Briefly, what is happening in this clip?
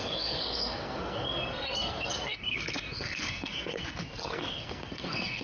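Birds chirping over a steady high insect drone in forest.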